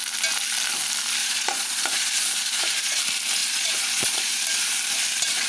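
Hot oil sizzling under sliced spine gourd pieces being stirred with a spatula in a metal pot, with a few sharp clicks of the spatula against the pot.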